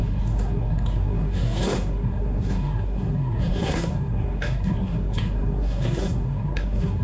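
Eating instant noodle soup from a spoon: short slurps of broth about two seconds apart, with small scraping and chewing sounds between them, over a steady low hum.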